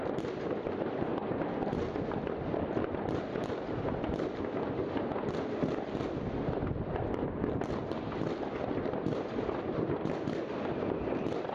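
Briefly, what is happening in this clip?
Many distant New Year fireworks going off across a city at once: countless overlapping bangs, pops and crackles merge into one continuous din, with sharp individual cracks standing out all through it.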